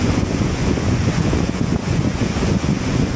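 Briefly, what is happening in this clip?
Steady wind rush and road noise from a car driving at highway speed, heavy in the low end, with wind buffeting the microphone.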